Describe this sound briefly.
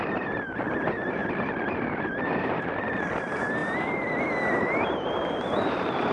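Wind rushing over the camera microphone while skiing down a groomed run, with skis sliding and scraping on packed snow.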